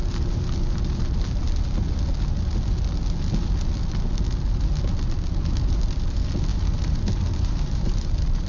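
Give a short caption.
A car driving on a wet highway in heavy rain, heard from inside: a steady low road rumble with tyres hissing through water.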